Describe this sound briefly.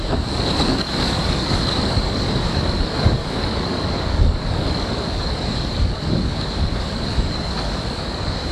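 Volvo Ocean 65 racing yacht sailing fast in heavy wind and sea.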